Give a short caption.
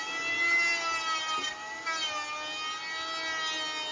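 Electric hand planer running and shaving a wooden board: a steady motor whine over the hiss of the cutter, its pitch sagging again and again as the blades bite under load and recovering between.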